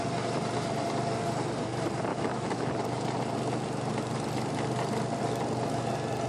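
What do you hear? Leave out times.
Go-kart's small engine running steadily at speed, a constant drone heard from the driver's seat.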